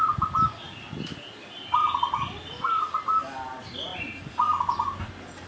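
Caged zebra doves (perkutut) singing: four short phrases of quick, stuttering coos, with small birds chirping higher above them.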